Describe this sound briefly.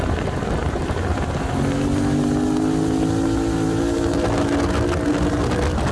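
Off-road vehicle's engine running while driving on a dirt road, with tyre rumble and wind buffeting the microphone.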